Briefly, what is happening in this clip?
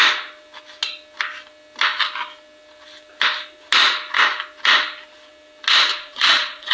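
Kitchen knife chopping jalapeño slices on a plastic cutting board.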